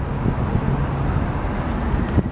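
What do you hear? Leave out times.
City buses and traffic running.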